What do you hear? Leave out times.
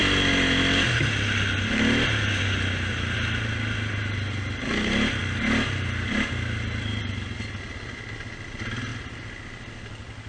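Polaris Sportsman 500 H.O. ATV's single-cylinder four-stroke engine running under load while riding off-road, revving up and down with the throttle.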